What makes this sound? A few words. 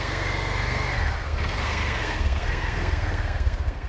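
motorcycle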